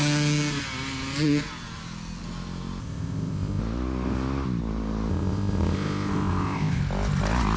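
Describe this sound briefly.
Dirt bike engines revving up and down.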